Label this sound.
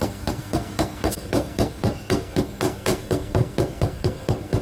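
mallet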